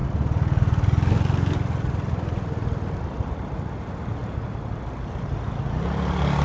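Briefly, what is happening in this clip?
Steady low rumble of a vehicle driving along the road.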